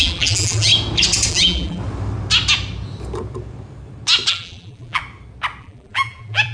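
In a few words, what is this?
shrike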